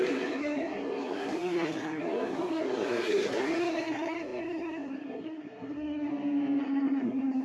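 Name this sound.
racing motorcycle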